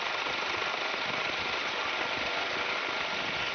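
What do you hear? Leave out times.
Helicopter cabin noise with the side door open in a hover: a steady rush of rotor, engine and wind, with a thin steady whine running through it.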